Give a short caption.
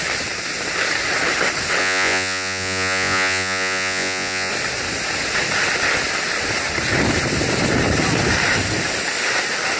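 Skis sliding and scraping over packed snow on a downhill run.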